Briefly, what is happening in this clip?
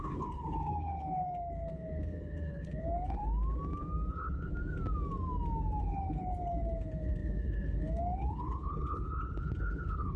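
Ambulance siren wailing.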